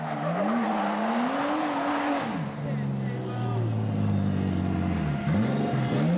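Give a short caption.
A Nissan S13 drifting.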